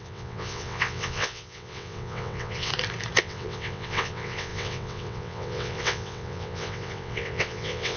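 Cellophane wrapping crinkling and a small cardboard blind-box package being torn open by hand: a run of irregular crackles and rustles, with one sharp snap about three and a half seconds in.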